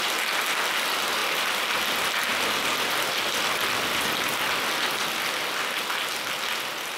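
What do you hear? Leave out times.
Steady rain falling.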